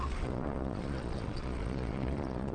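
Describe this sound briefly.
Steady rush of wind on the camera microphone with mountain bike tyres rolling over a dirt trail, and small clicks and rattles from the bike.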